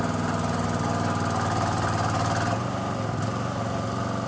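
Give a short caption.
Engine of a tracked mini dumper running steadily as the machine crawls across mud.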